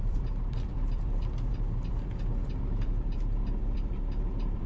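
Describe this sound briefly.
Cummins ISX15 diesel of a Peterbilt 389 semi truck running steadily while the truck moves slowly.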